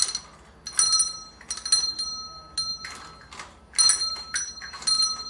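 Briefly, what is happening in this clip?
Small metal hand bell rung over and over by a dog knocking it with its paw.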